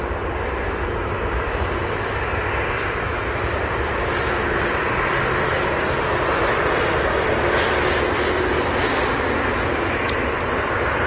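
Airbus A300-600 freighter's twin jet engines running at taxi power as the aircraft rolls by: a steady jet rumble with a low hum, growing a little louder near the end.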